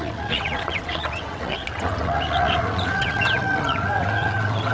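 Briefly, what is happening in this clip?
Ducklings peeping continually with short high calls while dabbling and splashing in a shallow basin of water, with many small wet clicks.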